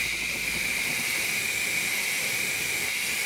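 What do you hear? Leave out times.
Airbrush hissing steadily as it sprays paint.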